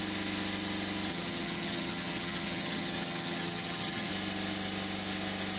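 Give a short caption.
Home-built air compressor made from an FSO 1.6 four-cylinder engine block, driven by an electric motor, running steadily.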